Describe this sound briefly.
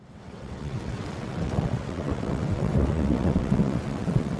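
Thunderstorm: rain with a rolling rumble of thunder that swells up after a sudden start.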